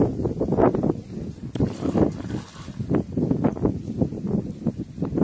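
Hands digging and scooping in wet mud and muddy water, a quick irregular run of squelches and small splashes.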